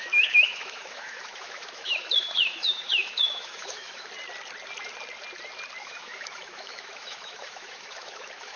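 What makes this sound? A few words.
bird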